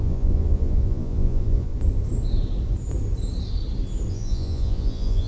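Birds chirping in quick, high, gliding calls from about two seconds in, over a steady low rumble of a storm.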